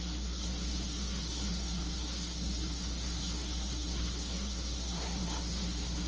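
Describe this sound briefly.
Steady electrical mains hum with hiss, the recording's own background noise, holding level and unchanged throughout.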